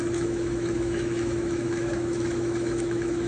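Steady motor hum with a constant mid-pitched tone and a lower drone beneath it, unchanging throughout.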